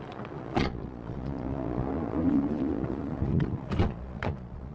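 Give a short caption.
Steady outdoor traffic noise with handling noise from a handheld camera.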